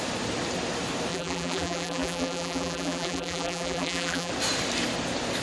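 Soft chewing and mouth sounds of someone eating, a few short crunchy bits between stretches of steady room hum.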